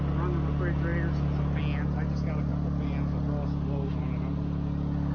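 Honda EU2000i inverter generator's small single-cylinder four-stroke engine running at a steady, even pitch.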